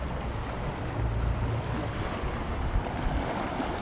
Jizatay, Ponso no Tao - Waves and tides
Small pier, Sound of the waves
Zoom H2n MS +XY